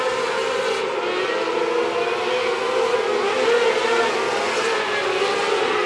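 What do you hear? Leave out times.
A pack of 600cc micro sprint cars racing on a dirt oval, their motorcycle-derived engines held at high revs in a steady, fairly faint high-pitched drone whose pitch wavers slightly as the cars run through the turns.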